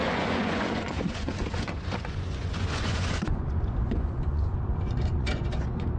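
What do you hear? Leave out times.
Bagged ice cubes clattering and crackling in a crinkling plastic bag as they are tipped out.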